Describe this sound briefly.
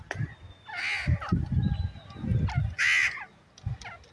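Bird calls.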